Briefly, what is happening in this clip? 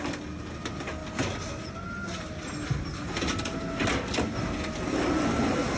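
Automated side-loader garbage truck at work. Its engine revs up and drops as it pulls up. The hydraulic arm knocks and clanks as it lifts and empties a wheeled trash cart.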